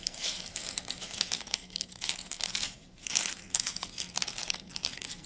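Small plastic bags of diamond-painting drills crinkling and rustling as they are handled, an irregular run of short crackles.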